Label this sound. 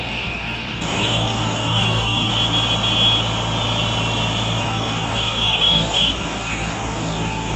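excavator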